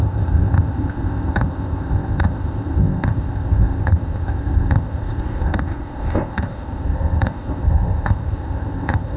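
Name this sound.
fuel pump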